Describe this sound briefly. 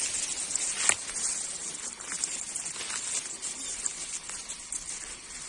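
Grass and leaves rustling and crackling as someone pushes through dense vegetation.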